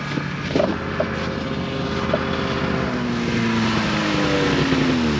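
Snowmobile engine running as the sled drives up, its pitch falling steadily over the last few seconds as it slows down and stops.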